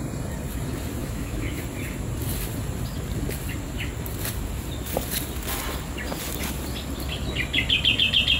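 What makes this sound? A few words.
bird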